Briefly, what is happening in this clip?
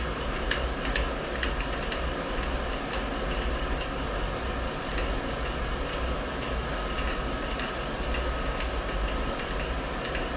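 Brown & Sharpe milling machine being adjusted by hand.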